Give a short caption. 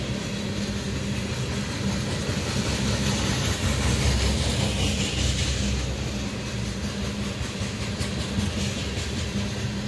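Freight train of ethanol tank cars rolling steadily past.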